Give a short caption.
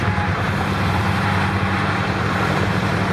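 Interstate traffic passing below: motorcycles, cars and trucks, a steady rush of tyres with a low engine hum.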